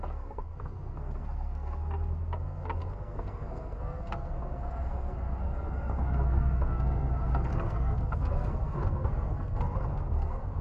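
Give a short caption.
Off-road 4x4 driving slowly over a rutted mud track.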